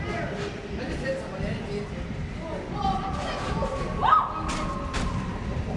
S.S. City of Milwaukee Carferry Museum, Arthur St., Manistee, MI, USA - Ghost Ship Audience (Car Deck)
Young teenagers pass through section of haunted attraction, held aboard retired railroad car ferry (built in 1931), now operating as a maritime museum. Recorded on the car deck, steel interior. Stereo mic (Audio-Technica, AT-822), recorded via Sony MD (MZ-NF810).